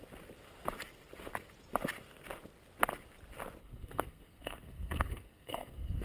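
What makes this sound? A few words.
footsteps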